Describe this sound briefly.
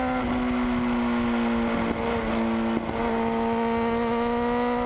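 Sport motorcycle engine running hard at high revs, its pitch climbing slowly and dropping several times as the throttle is rolled off and gears are changed.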